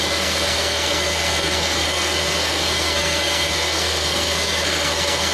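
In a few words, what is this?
metal lathe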